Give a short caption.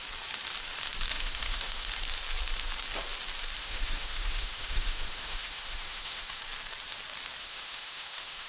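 Steaks, sweet peppers and onions sizzling on a hot Blackstone flat-top griddle, a steady crackling hiss. Bouts of low rumble come and go underneath.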